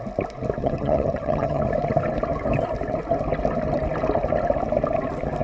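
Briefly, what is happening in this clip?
Scuba regulator breathing heard underwater.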